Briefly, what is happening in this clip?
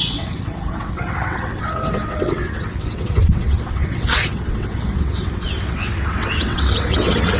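Goat herd with faint scattered bleats and a few sharp clicks.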